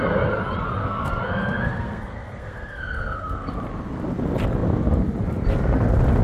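Military jet flying over at a distance: a rumbling engine roar with a whine that slides up and down in pitch, easing off about halfway through and building again toward the end.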